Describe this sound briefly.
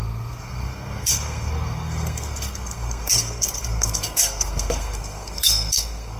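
Stainless-steel lever berry press being handled.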